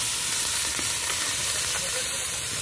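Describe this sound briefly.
Hot spiced onion-tomato masala in a metal pot sizzling steadily just after water has been poured into it, while a spoon stirs it, with a few clicks of the spoon against the pot.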